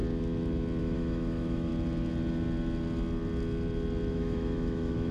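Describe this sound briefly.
Airbus A320 IAE V2500 turbofans at takeoff and climb thrust, heard inside the cabin from a forward window seat just after liftoff. A steady engine drone with several steady humming tones over a low rumble.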